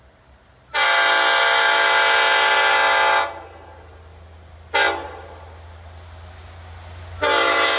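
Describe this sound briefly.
Long Island Rail Road DM30AC diesel locomotive horn sounding the grade-crossing pattern: long, long, short, long. A steady low diesel engine rumble follows as the train approaches.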